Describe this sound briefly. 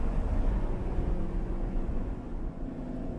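Ferrari FF's 6.3-litre naturally aspirated V12 heard from inside the cabin under repeated hard acceleration. The engine note sweeps up in pitch and drops back again and again.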